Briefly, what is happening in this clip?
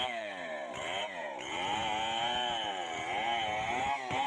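Stihl 070 two-stroke chainsaw cutting through a felled kapok trunk. Its engine speed rises and falls again and again as the chain works into the log.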